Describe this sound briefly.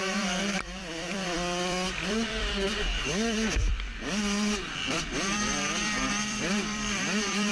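Motocross bike engine heard onboard, revving up and dropping off over and over as the throttle is worked through corners and straights.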